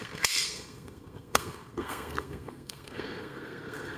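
Camera handling noise: two sharp clicks about a second apart, the first followed by a brief rustle, then faint rubbing and hiss as the camera is moved in close.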